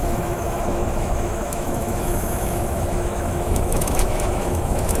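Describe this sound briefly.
Wind buffeting the microphone and tyre noise from a bicycle riding along a trail.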